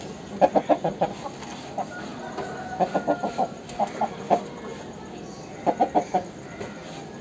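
Aseel chicken clucking in quick runs of three to five short, clipped clucks, four or five runs a second or two apart.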